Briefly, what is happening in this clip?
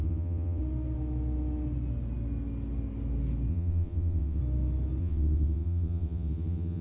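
Inside a LiAZ-5292 city bus under way: steady engine and drivetrain hum over a low road rumble.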